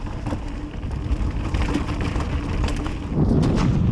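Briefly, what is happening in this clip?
Wind rushing over the microphone and mountain-bike tyres rolling on a dirt singletrack, with the bike rattling over the rough trail.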